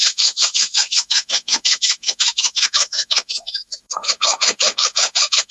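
Plastic spice shaker shaken hard and fast over a pot, the seasoning rattling and hissing out in quick even strokes, about six or seven a second, with a brief pause about three and a half seconds in.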